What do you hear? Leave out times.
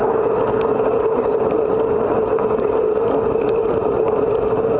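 Steady wind and tyre rush from a bicycle riding along a paved road, with a steady whine underneath.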